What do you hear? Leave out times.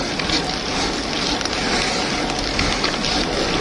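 A bicycle rolling slowly on asphalt: a faint steady hiss from the tyres and wind on the microphone, with scattered light crackling clicks.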